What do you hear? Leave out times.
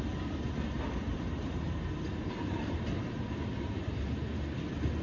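Railroad speeders (small rail motorcars) running along the track and approaching, their engines and rolling wheels growing steadily louder.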